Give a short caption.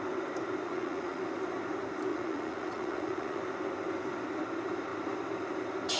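Steady low background hum.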